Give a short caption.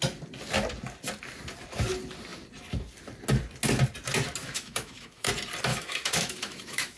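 Irregular light clicks and knocks of a computer motherboard being handled and lifted out of its steel case, with a cable being worked free.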